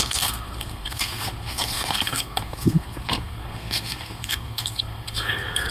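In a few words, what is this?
card pack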